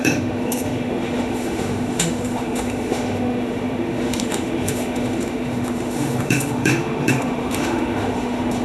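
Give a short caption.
Metal fork and knife clinking and scraping on a glass plate of rice.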